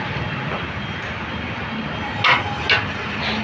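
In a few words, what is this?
hand tool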